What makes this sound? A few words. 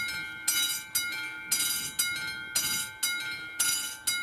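crossing bell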